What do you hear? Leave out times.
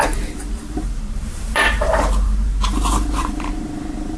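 Handling sounds from a cardboard box and a small leather-look shot-glass case with a snap-button flap.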